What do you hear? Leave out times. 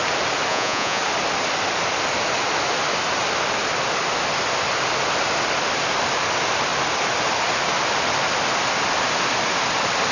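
Small mountain creek rushing over boulders in a steady wash of white water, running with fresh runoff after rain.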